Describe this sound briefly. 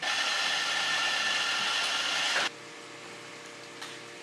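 Pressure washer blasting water against a shop's plate-glass windows.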